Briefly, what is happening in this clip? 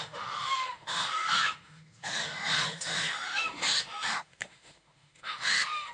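Domestic goose honking again and again, harsh calls coming in runs with short pauses between them.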